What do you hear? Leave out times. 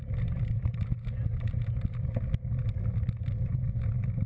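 A vehicle on the move, a steady low rumble that holds the same pitch and level throughout, with no revving or gear changes.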